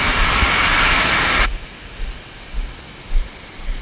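Steady street traffic noise that cuts off abruptly about one and a half seconds in, leaving only faint low thumps.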